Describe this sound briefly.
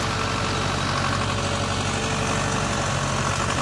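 John Deere tractor engine running steadily under load while towing another tractor.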